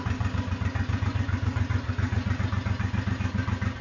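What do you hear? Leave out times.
A 1988 Honda Shadow 1100's V-twin running at idle through Cobra drag pipes, a loud, steady, lumpy beat of exhaust pulses.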